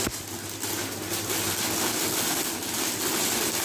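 Packing paper rustling and crinkling in irregular spells as it is handled and unwrapped, with a single sharp click just after the start.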